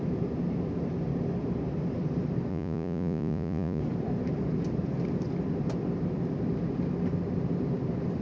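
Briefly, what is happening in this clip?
Steady drone of an aircraft in flight, heard from inside the cabin: engine and airflow noise, deep and constant.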